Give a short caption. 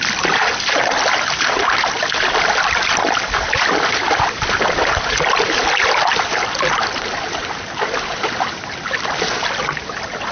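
Small waves lapping and splashing irregularly against a shallow sandy lake shore.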